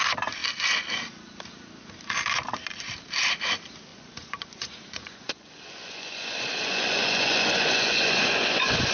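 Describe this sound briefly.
A knife slicing an onion on a wooden cutting board, a series of sharp knocks.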